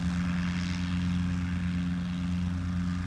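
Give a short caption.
Guimbal Cabri G2 helicopter running.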